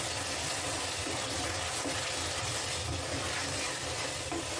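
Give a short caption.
A wooden spatula stirring thick mutton masala in a pressure cooker, scraping through the curry, over the steady sizzle of the masala cooking on the gas flame.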